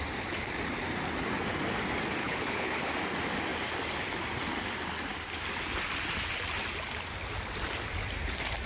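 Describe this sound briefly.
Shallow sea water washing and lapping over rocks and pebbles at the shoreline, a steady rush of water, with low wind rumble on the microphone.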